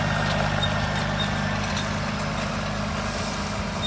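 Compact tractor engine running steadily as it pulls a trailer away, growing slowly fainter.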